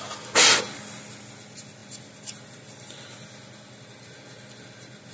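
Handling noise from a circuit board being turned over on a workbench: one short rustle about half a second in, then a few faint light ticks over a steady low hum.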